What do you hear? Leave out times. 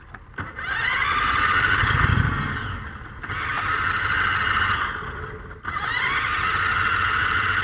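Brush truck's fire pump and engine running steadily, with scattered knocks and clunks as valves and fittings on the pump panel are worked.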